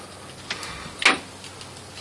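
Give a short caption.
Sharp knocks and clunks of a fiberglass deck storage hatch lid being lifted open, with rustling handling noise between them.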